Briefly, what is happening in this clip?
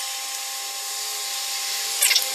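Utility-knife blade scraping and clicking against the plastic case of a Huawei Band 4 as it cuts through the screen adhesive: a few faint, sharp scrapes and clicks.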